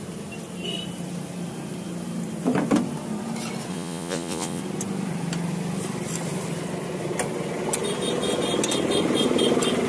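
Steady street-traffic hum with sharp clicks and a short rapid scraping near the end: a metal spatula tapping and scraping across a flat iron griddle as a crispy dosa is loosened and lifted.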